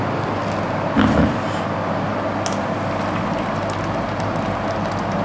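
Steady background hum with one knock about a second in, from the glass blender jug being handled as blended watermelon juice is poured through a metal mesh strainer.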